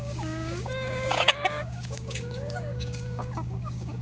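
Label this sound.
chicken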